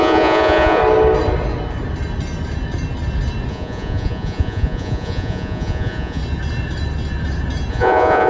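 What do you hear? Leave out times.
Passenger train horn sounding a chord of several notes: a short blast that cuts off abruptly.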